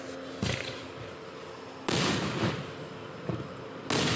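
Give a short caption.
Aerial fireworks going off: about six sharp booms at uneven intervals, each trailing off in a short echoing rumble.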